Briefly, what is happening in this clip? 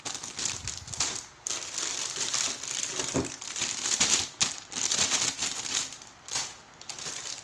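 Clear plastic bags holding model-kit sprue runners crinkling and rustling as they are handled and stacked.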